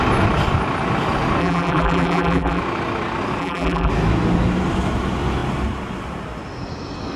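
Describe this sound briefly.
Seafront traffic rumble.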